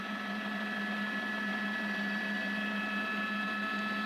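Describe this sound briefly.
Steady drone of a helicopter's engine and drive heard from inside the cabin: a low hum with several steady higher whining tones, growing slightly louder.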